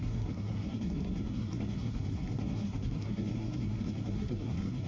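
Fishing boat's engine running steadily and loudly as the boat moves through the water.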